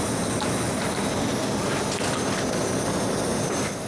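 Steady background hiss of room noise with a few faint clicks.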